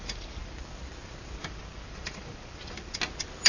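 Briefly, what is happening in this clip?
Screwdriver backing screws out of a network switch's circuit board in its sheet-metal chassis.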